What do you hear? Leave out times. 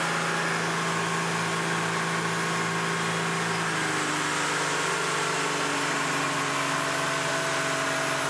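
Mercedes-Benz OM603 inline-six turbodiesel running steadily as it drives the boat under way.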